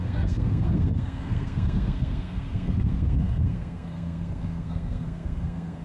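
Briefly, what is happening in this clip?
Legal Eagle ultralight's four-stroke Generac V-twin engine droning steadily in flight at a distance.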